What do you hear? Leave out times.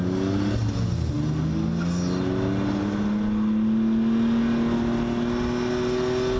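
Race car engine heard from inside its stripped cabin, running hard at speed.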